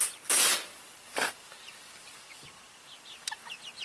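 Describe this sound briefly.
Silkie chickens clucking softly in many short, high, falling notes.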